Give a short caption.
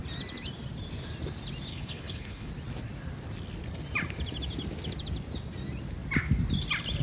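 Songbirds singing and chirping.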